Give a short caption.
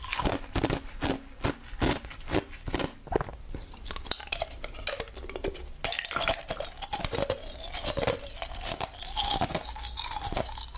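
Thin discs of ice bitten and chewed close to a clip-on microphone.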